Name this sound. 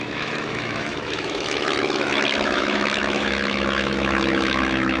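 propeller aircraft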